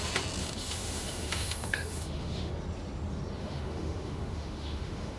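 A hiss with a few sharp mechanical clicks that cuts off about two seconds in, followed by faint, short, high bird chirps about once a second.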